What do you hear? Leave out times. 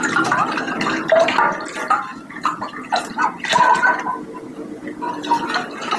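Steel saucepan being scrubbed by hand with a scouring pad to get off stubborn stains.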